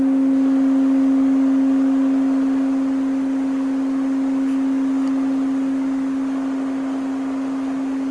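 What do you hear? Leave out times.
Tibetan singing bowl ringing on with one steady low tone and a fainter higher overtone, slowly fading.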